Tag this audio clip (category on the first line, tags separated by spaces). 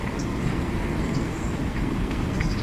Soundscapes > Nature
field-recording soundscape alice-holt-forest weather-data data-to-sound sound-installation phenological-recording raspberry-pi artistic-intervention modified-soundscape natural-soundscape Dendrophone nature